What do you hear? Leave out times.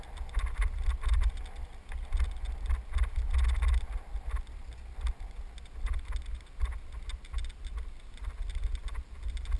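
Riding a bicycle over a dirt trail: wind buffeting the helmet-mounted camera's microphone as a gusting low rumble.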